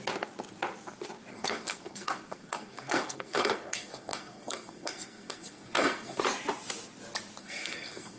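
A baby in a high chair making a run of irregular sharp smacks, about twenty in all, a few much louder than the rest, stopping shortly before the end.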